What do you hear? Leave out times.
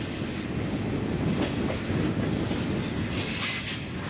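Freight train's wood-carrying flatcars rolling past, a steady rumble of wheels on rail broken by repeated high screeches of wheel squeal.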